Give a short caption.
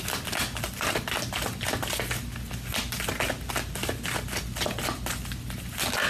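Tarot deck shuffled by hand.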